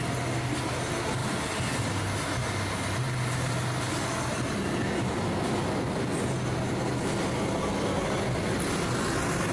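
Fire engine's diesel engine idling: a steady heavy drone with a low hum that swells and drops a few times.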